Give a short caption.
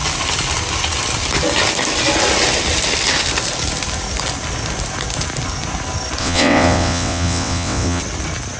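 Beef smash burger patties sizzling on a hot flat-top griddle, the sizzle slowly dying down.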